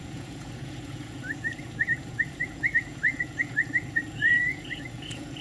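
A bird calling: a series of short rising chirps, about three a second, then a quicker run of higher notes near the end. A steady low hum runs underneath.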